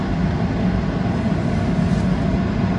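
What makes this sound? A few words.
background noise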